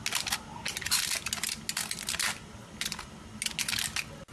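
Fingers flipping baked tofu cubes one at a time on an aluminium-foil-lined baking sheet: irregular light crinkles of the foil and soft taps as each cube is set down.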